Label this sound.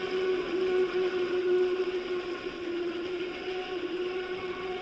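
steam whistle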